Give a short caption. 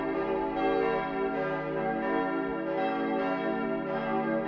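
Full peal of church bells, all the bells swinging and striking together in an overlapping, continuous ringing that calls the congregation to the Sunday service.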